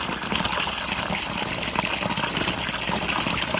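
Water gushing steadily from a PVC pipe spout and splashing into a shallow plastic trough.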